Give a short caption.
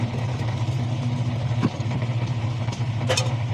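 A steady low mechanical hum.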